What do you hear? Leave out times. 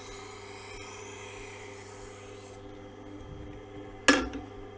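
Tormek sharpening machine's motor humming steadily while a knife blade in its jig is drawn lightly across the turning wheel with a thin scraping hiss.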